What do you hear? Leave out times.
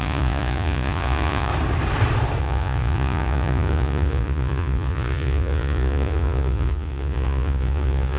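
Airbus A321's twin jet engines at takeoff power during the takeoff roll.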